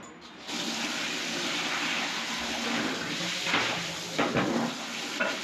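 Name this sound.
water tap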